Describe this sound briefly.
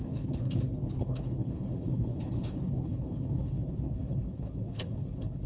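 Car engine and road noise heard from inside the cabin while driving slowly along a paved street: a steady low rumble.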